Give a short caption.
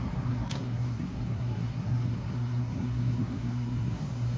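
Kitchen extractor fan running with a steady low hum, with a few sharp clicks over it.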